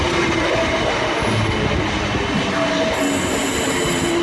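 Suburban electric multiple-unit train rolling slowly alongside the platform: a steady rumble of wheels on rail, with short pitched squeals coming and going.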